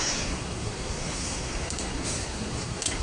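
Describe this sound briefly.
A few faint clicks at a computer over quiet room hiss.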